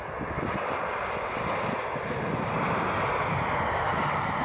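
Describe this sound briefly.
Embraer E175 regional jet's turbofan engines on landing.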